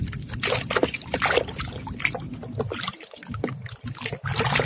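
Water splashing and sloshing in a basin as a hand swishes a muddy plastic toy figure through it to wash off the mud, in quick irregular splashes that thin out after about three seconds, with water trickling off as the figure is lifted out near the end.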